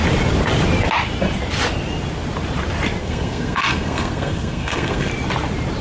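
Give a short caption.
Small plastic plant pots being filled by hand with potting soil, shaken and set down: scattered soft rustles and plastic knocks at irregular intervals, with a few sharper knocks standing out.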